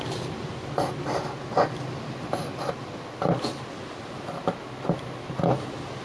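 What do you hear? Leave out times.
Pen drawing on paper in short, scratchy strokes, sketching small triangles, with a few sharper taps of the tip scattered through.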